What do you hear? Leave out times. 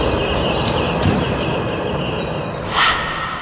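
Outdoor ambience fading out.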